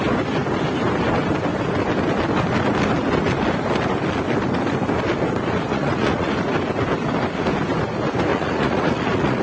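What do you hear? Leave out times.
Steady rush of wind on the microphone of a fast-moving vehicle, with vehicle engine noise blended into it and no clear engine note standing out.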